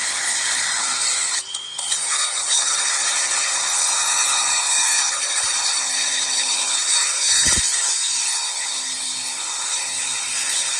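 Cordless angle grinder with a cut-off wheel cutting through the rusted steel door of a coin box. The motor whine wavers in pitch as the wheel loads up in the metal, with a couple of brief low knocks later on.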